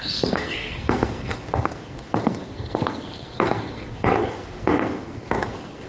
Linzer G., Salzburg, Österreich - Sebastianfriedhof
6 March 2021